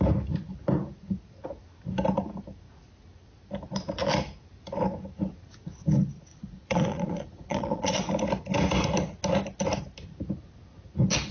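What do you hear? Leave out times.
3D-printed plastic kit parts being handled and screwed together: irregular light clicks, knocks and scraping of hard plastic pieces against each other and the tabletop, with a large printed plastic screw turned by a screwdriver. The sounds come in short bunches with brief pauses between them.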